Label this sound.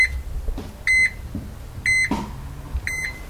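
thermometer alarm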